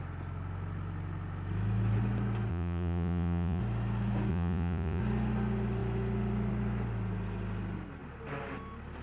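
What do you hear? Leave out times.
John Deere 310-series backhoe loader's diesel engine running under load as it pushes dirt. Its pitch holds steady through long stretches and drops briefly several times as the machine changes direction.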